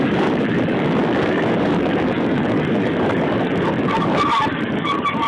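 Loud, steady rushing noise of a moving car in street traffic, with a few short high tones near the end.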